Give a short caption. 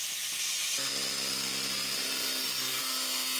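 Angle grinder with a cutting disc cutting through the steel blade of an old hoe: a steady hiss over the motor's whine. The whine sags and recovers several times as the disc is loaded.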